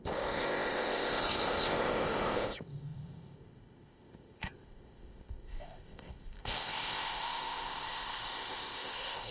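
Dyson V11 cordless stick vacuum running in two bursts of a few seconds each. Each burst starts with a high whine rising as the motor spins up and stops abruptly as the trigger is let go. A single sharp click falls between the two bursts.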